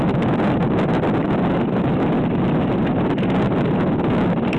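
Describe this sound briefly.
Loud, steady rumble of wind and vibration on a bike-mounted action camera's microphone during a mountain-bike ride down a rough singletrack.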